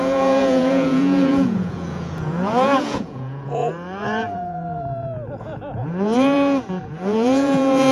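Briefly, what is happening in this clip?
Two-stroke mountain snowmobile engines revving in deep powder, the pitch climbing and falling again and again with the throttle.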